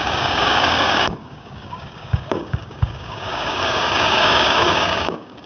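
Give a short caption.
Aerial fireworks going off: a string of sharp bangs at irregular intervals, some in quick pairs, with a few longer stretches of hissing noise in between.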